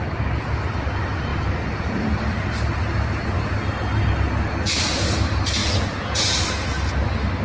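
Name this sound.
air brake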